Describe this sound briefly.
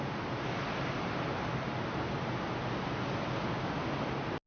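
A Toyota sedan's engine started with the push-button starter.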